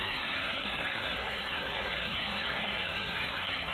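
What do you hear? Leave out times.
Raccoons calling to each other with short trilling chitters over a steady background hiss.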